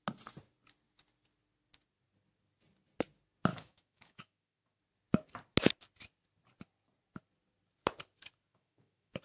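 Plastic cap of an aerosol can knocking against a painted wall and door frame in short, irregular taps, singly and in quick little clusters, as cockroaches are crushed with it; the loudest cluster comes a little past the middle.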